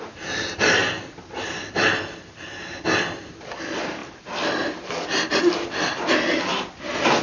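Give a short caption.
A young woman breathing hard in irregular gasps, with rubbing and scuffing as her body and hands move against a tiled floor and wall.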